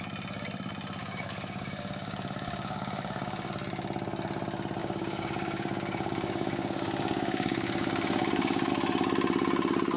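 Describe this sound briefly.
Kubota kuliglig hand tractor's single-cylinder diesel engine running steadily while it pulls a harrow over ploughed soil.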